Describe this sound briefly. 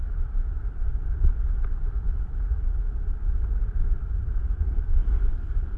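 Steady rush of wind over a body-mounted camera's microphone while gliding under an open ram-air parachute canopy.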